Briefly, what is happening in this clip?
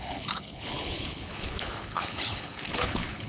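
Footsteps on rocky ground with scattered sharp clicks and knocks at uneven intervals, over a low steady rustle.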